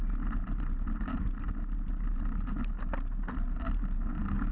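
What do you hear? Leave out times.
Wind buffeting the microphone of a camera mounted on a road bike's handlebars, mixed with tyre and road rumble as the bike rolls along: a loud, steady rumble.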